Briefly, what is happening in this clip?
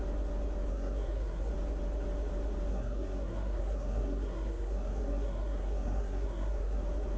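TEM2 shunting locomotive's diesel engine running steadily under load on a water load rheostat, heard inside the cab as a loud, even drone with a steady whine over it. The engine is being run in after a major overhaul.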